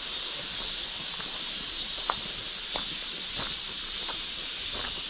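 A steady, high-pitched chorus of insects, with light irregular crunching footsteps on a gravel path.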